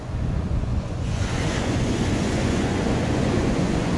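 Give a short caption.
Surf breaking and washing up the beach.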